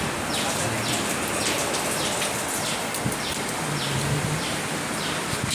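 A bird calling over and over, a short falling chirp about twice a second, over a steady outdoor hiss. A sharp click sounds near the end.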